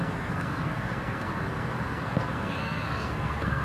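Outdoor ambience of a field: a steady hiss with a low rumble under it, one sharp knock about two and a half seconds in, and a faint high wavering chirp just after.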